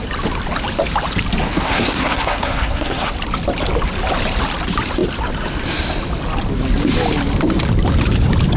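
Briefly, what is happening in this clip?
Wind buffeting the microphone and water lapping against a small fishing boat, with scattered light knocks and clicks.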